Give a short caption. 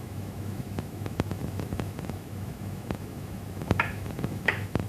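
Small plastic balls on a toy pool table clicking together in scattered sharp knocks as a small white parrot pushes them with its beak.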